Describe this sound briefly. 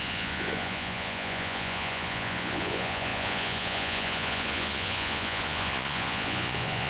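A steady low engine drone with a broad rushing noise, such as distant aircraft or traffic, and faint bird chirps now and then.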